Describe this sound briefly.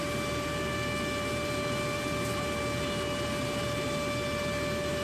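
Hasatsan H 1800 hazelnut harvesting machine running steadily as it sweeps nuts up off the leaf-covered ground: a constant engine and machinery noise with a steady high whine over it.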